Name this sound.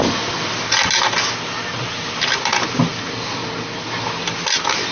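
power tool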